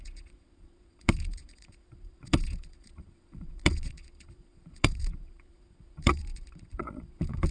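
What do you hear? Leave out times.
Sit-on-top fishing kayak on open sea.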